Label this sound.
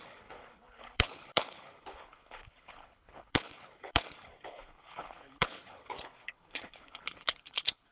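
pistol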